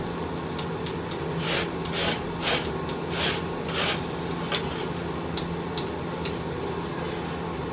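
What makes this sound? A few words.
hand rustling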